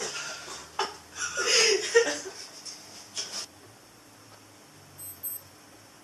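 Men giggling and laughing in short breathy bursts that stop about three and a half seconds in, leaving quiet room tone.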